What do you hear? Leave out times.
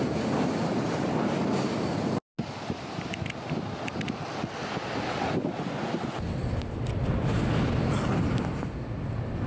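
Steady rumble and whir of vehicles crossing a steel truss bridge's open steel-grate road deck.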